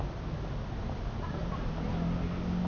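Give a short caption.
Busy city street ambience: steady traffic noise from passing cars and buses, voices of passers-by, and a fountain splashing.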